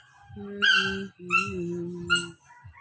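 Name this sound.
rooster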